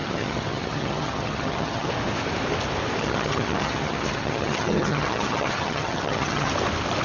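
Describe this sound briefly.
Shallow, rocky creek rushing steadily over stones, with a few short splashes and knocks as dogs run through the water.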